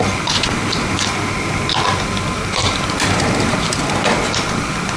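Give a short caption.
Scattered small clicks and taps from a plaster dental model and hand tools being handled.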